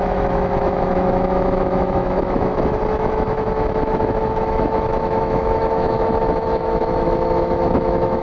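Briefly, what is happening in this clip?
Inline-four sport motorcycle engine running at steady cruising revs, heard from the rider's seat over a constant rush of wind and road noise.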